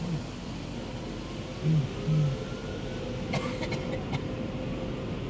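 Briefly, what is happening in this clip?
Automatic car wash heard from inside the car: a steady rush of water spraying over the windshield with the wash machinery running.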